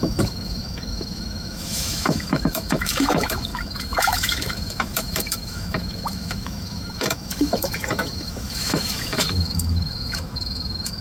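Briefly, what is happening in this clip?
Scattered clicks, knocks and rustles of fishing tackle being handled as a hooked catfish is brought in, over the steady chirping of insects.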